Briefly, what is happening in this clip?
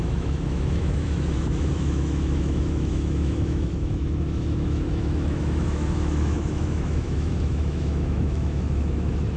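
Honda 125 Deluxe motorcycle's single-cylinder four-stroke engine running steadily while under way, with wind rushing over the microphone.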